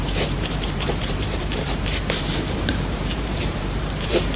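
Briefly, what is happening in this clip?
Fountain pen nib scratching faintly on paper as characters are written stroke by stroke, with small scattered ticks as strokes start and end.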